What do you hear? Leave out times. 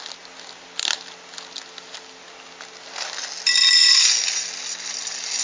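A food packet crinkling in the hands.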